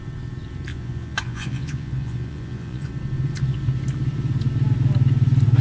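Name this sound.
vehicle engine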